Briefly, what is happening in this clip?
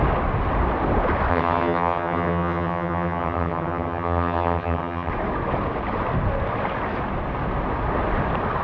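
Water rushing down a WhiteWater West open-flume water slide as a tube rides down it, a steady, loud noise, with wind buffeting the microphone.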